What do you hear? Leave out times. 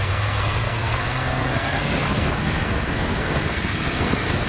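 IAME 125cc two-stroke OK-Junior kart engine at full racing load, its revs climbing on the straights and dropping as the kart brakes for corners, several times over.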